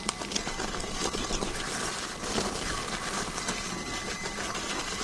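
Electric unicycle rolling over a loose gravel road: the tyre crunching on stones with many small clicks and knocks, over a steady faint high whine.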